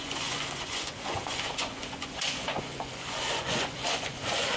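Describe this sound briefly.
Thin titanium stovepipe sheet, barely thicker than foil, being rolled into a tube by hand.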